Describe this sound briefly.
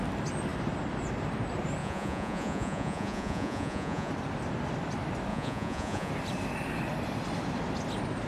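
Steel wheels of a long CSX freight train of coal gondolas rolling steadily past on the rails, a continuous rumble and clatter.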